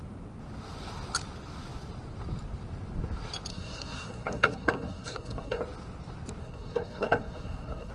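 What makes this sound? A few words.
ferro rod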